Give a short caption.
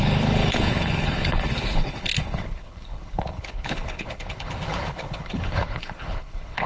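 A small petrol engine runs steadily.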